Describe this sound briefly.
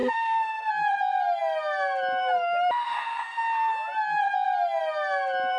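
Several women wailing together: overlapping drawn-out cries that each fall in pitch, one after another.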